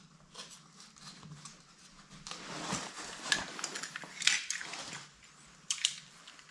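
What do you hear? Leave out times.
Irregular plastic clicks, taps and scrapes of a wall thermostat being handled and its cover unclipped, with clothing rustle.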